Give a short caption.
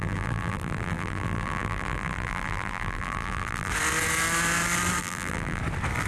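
Yamaha MT-10's crossplane inline-four engine at track speed, its revs falling and rising through corners.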